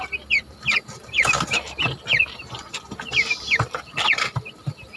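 Broiler chicks peeping: scattered short, high chirps, each falling in pitch.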